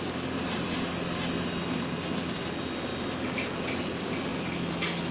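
Skid steer engine running steadily, with a couple of short metallic clanks about four and a half seconds in.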